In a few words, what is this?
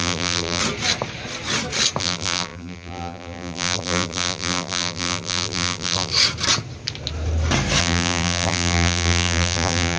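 hand saw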